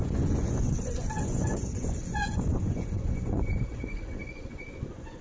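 Motorcycle riding over a rough road: engine and wind rumble on the microphone with jolts from the surface, easing off in the second half as it slows. A short beep sounds about two seconds in.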